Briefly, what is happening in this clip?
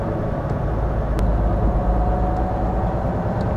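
Steady engine and tyre drone inside a truck cab on a wet highway.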